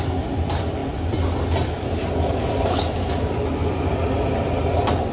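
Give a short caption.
Steady roar of a high-flame gas wok burner, with stir-fry sizzling in the wok and a metal ladle clinking against the wok a few times.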